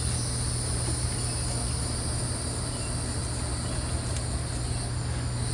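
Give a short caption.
Steady outdoor chorus of insects, a continuous high-pitched trilling drone, over a steady low hum.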